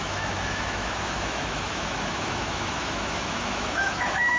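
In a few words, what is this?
rooster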